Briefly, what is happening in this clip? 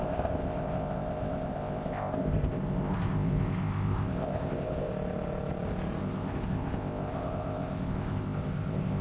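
Honda Rebel 500 parallel-twin through a Radiant Cycles Shorty GP slip-on exhaust, running steadily at highway cruising speed over a constant rush of wind and road noise.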